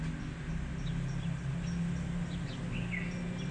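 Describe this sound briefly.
Outdoor ambience.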